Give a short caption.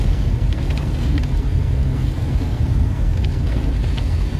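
Car driving in rain, heard from inside the cabin: a steady low rumble of engine and tyres on the wet road, with a few faint ticks of rain hitting the windshield.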